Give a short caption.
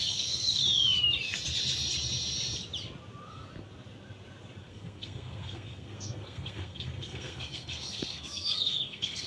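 Birds chirping and calling, with many quick falling whistles and short chirps repeating again and again.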